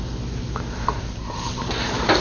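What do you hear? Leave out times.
Scattered light clicks and taps of small-object handling over a steady low hum.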